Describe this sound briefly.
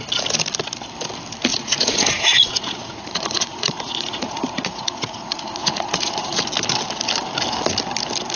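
Birds feeding on scattered seed: a steady patter of small pecks and taps, with a few brief high chirps.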